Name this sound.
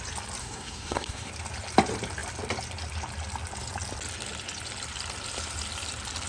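spoon stirring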